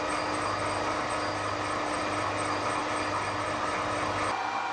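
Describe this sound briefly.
Carbide insert taking a cut on a bronze disc on a Harrison 190 lathe, with a loud, steady ringing squeal of chatter.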